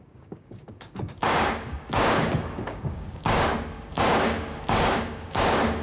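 A few light clicks and knocks, then six gunshots fired indoors at uneven intervals over about four seconds, each ringing out briefly in the small room.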